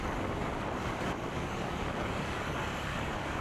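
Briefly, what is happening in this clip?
Steady wind rushing over the microphone on top of the noise of a moving vehicle travelling along a road.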